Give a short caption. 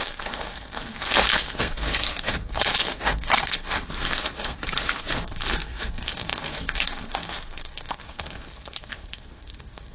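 Crunchy slime packed with foam beads being squeezed, pressed and stretched by hand: a dense crackling and popping, with three louder bursts of crunching.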